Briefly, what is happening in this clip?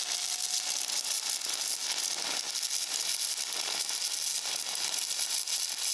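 DC stick welding arc on aluminum, the electrode burning with a steady, dense crackle and sputter.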